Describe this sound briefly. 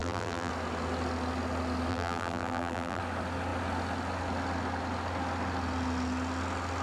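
Motor grader's diesel engine working under load, its pitch dropping and picking up again several times as the load on the blade changes.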